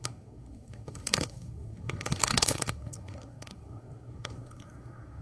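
A sealed Smartfood popcorn bag crinkling as it is handled and turned: a few short crackles, with the longest and loudest rustle about two and a half seconds in.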